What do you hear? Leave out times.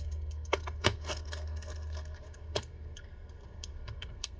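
Small Phillips screws being driven back into a laptop's plastic bottom case with a screwdriver: scattered sharp clicks and taps of the tool and screws on plastic, with a few short scraping stretches.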